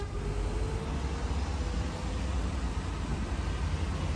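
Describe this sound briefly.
Truck engine running with heavy road rumble, its pitch rising as it pulls away.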